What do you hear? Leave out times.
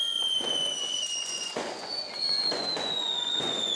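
Ground fireworks going off: a loud, high whistle slides slowly down in pitch over the crackle and pops of spark-spraying fountains, with several sharp cracks.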